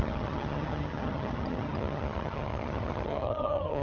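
Electric rotors of a foam RC Helicarrier model, spinning inside round shrouds in flight, with a steady, loud rushing whir.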